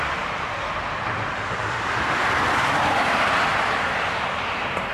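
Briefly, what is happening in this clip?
Road traffic noise.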